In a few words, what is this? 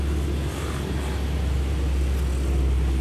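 vehicle engine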